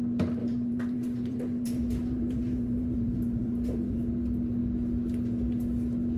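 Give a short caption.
Steady electric motor hum of running pizzeria kitchen equipment, one low even tone, with a few light clicks and knocks of ingredients and utensils being handled.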